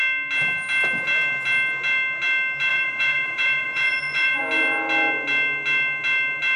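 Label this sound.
train bell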